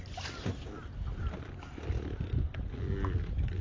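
A Secchi disk dropped over the side of a boat splashes into the lake in the first second, followed by an uneven low rumbling noise.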